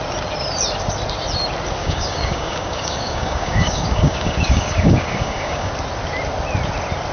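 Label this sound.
horse hooves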